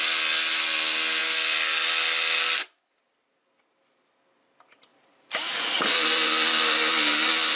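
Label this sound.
drill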